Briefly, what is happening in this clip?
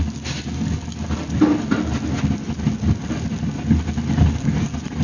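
A chicken burger patty sizzling on a hot flat-top griddle, a steady crackle over a low rumble.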